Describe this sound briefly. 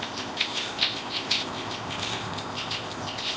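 A dog's claws clicking irregularly on a hardwood floor as it walks.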